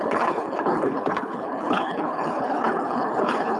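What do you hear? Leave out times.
TTC PCC streetcar No. 4000 rolling past on the track.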